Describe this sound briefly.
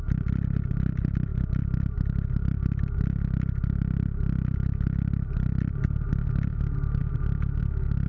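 ATV engine running steadily as the machine travels along a rough dirt trail, with a steady high whine over the low engine drone and frequent small rattles and knocks from the machine jolting over the ground.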